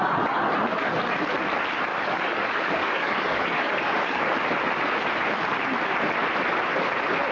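Theatre audience applauding steadily, a dense crackle of many hands clapping.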